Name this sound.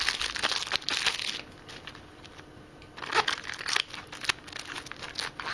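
plastic wrapper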